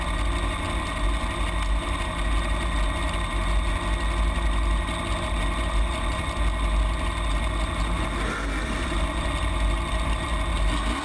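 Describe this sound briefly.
Junior dragster's single-cylinder engine idling steadily, heard close up from a camera mounted on the car as it rolls slowly toward the starting line.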